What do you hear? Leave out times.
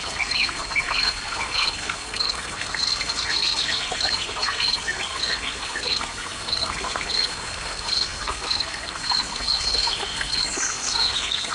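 Running water trickling steadily under birdsong.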